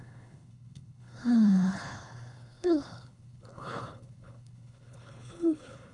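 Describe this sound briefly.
A woman's close-miked breathing as she drifts toward sleep.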